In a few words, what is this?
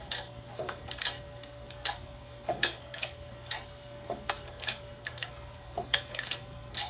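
hydraulic jack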